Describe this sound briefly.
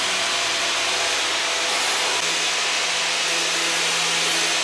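Handheld power tool running steadily while deburring the edges of a painted Land Rover Defender body panel, ready for paint.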